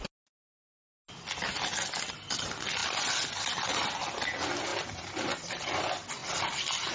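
Close-up crunching of a block of frozen pink shaved ice being bitten and chewed: a dense, crackling run of bites that starts after about a second of silence near the beginning.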